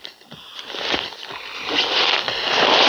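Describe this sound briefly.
Water splashing and sloshing at the surface as a hooked black bass is played beside the boat, in three short swells.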